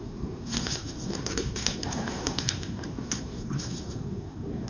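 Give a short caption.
A small sheet of origami paper crinkling and crackling faintly as fingers fold and crease it, in several short runs of quick crackles.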